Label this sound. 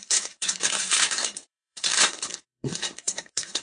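foil wrapper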